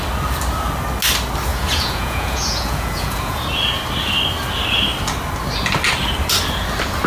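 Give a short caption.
A handful of sharp, separate clicks and knocks as the loop handle and its clamp on a Stihl line trimmer's shaft are handled and worked loose.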